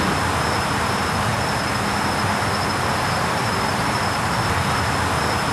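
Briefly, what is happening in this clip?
Steady insect chorus: one unbroken high-pitched trill, over a faint low rumble.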